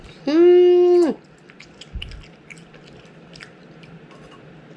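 Someone eating, with small scattered chewing and mouth clicks. About half a second in comes one loud held vocal note at a steady pitch, lasting under a second.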